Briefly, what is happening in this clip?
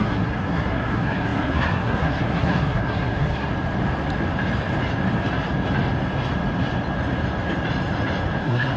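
TEM2 diesel shunting locomotive and a string of covered hopper cars rolling past, a steady rumble of the engine and of the wheels on the rails.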